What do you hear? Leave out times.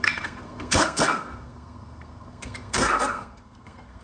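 Clatter of tools and engine parts being handled, in about six short bursts with a scrape or two, over a steady hum.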